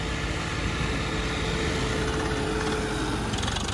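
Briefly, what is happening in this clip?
John Deere diesel tractor working under load while pulling a disc harrow through ploughed soil. It grows steadily louder as it approaches.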